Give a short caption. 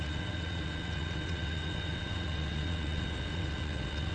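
Steady drone of a helicopter's turbine engine and rotors: a low hum with a few steady high whining tones.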